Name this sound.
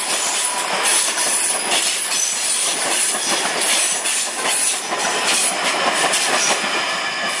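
train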